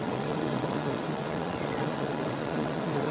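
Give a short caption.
Steady low hum of an idling vehicle engine.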